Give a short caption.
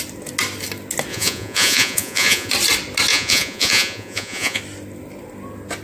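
Kitchen utensils and containers clicking and clinking as blended onion purée is added to a pot of soup.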